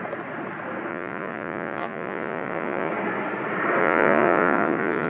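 Road traffic noise: a steady vehicle hum that swells about three and a half seconds in, as a vehicle passes close by, then eases slightly.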